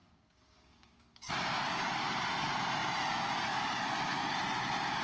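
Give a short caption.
A few light clicks and taps of metal being handled.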